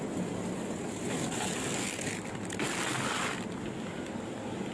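Plastic bags of frozen crinkle-cut fries crinkling and rustling as they are picked up and handled. The crinkling starts about a second in and lasts about two seconds, with one sharp crackle in the middle.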